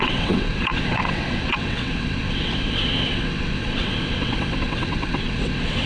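Handling noise from fingers on a plush toy and its fabric tag: a few short, sharp clicks in the first two seconds, then only a faint steady hiss.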